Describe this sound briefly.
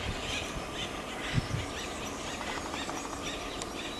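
Acorn woodpeckers calling.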